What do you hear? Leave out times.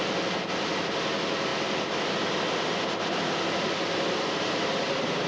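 Mark VII Aquajet GT-98 touchless car wash spraying high-pressure water over a pickup: a steady hiss of spray with a faint steady hum underneath.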